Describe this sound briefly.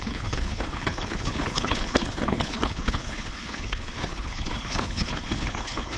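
Mountain bike rolling fast down a dry, rocky dirt singletrack: a steady rumble of tyres on dirt and gravel, with frequent sharp clicks and rattles as the bike goes over rocks.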